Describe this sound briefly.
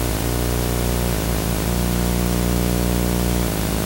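Steady hiss with a low electrical hum underneath: the playback noise of a VHS tape with no soundtrack.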